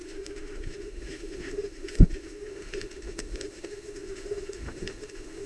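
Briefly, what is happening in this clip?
Underwater sound through a diving camera's housing: a muffled steady hum with scattered clicks and crackling.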